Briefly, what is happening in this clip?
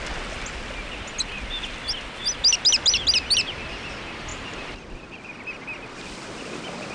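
Small ocean waves washing onto a beach.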